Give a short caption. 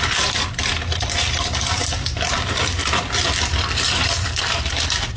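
A gray plastic poly mailer being ripped open and crinkled by hand.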